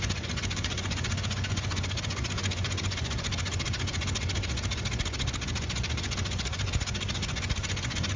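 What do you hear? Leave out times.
Yak-52's nine-cylinder Vedeneyev M-14P radial engine idling steadily with its propeller turning; the engine is newly installed.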